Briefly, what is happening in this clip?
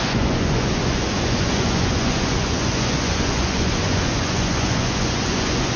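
Fast whitewater river rushing over rocks close by, a loud, steady wash of water noise.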